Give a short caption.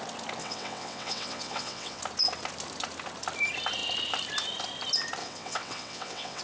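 Light, scattered ticking of tiny hail pellets landing on the ground and nearby surfaces, with a few short bird chirps.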